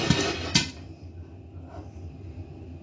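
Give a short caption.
Popcorn popping in a frying pan under a glass lid: about five sharp pops, spread out.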